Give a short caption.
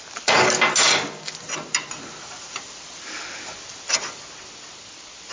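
Steel rod and a large adjustable wrench clanking, rattling and scraping against each other and a bench vise as the rod is levered round to bend it. The metal knocks come in irregular clusters with quieter gaps, a few of them leaving a short ring.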